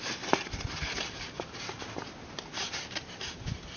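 Printer paper being creased by hand into a box-pleated origami grid: soft rustling with scattered small crisp clicks as fingers pinch a pleat flat.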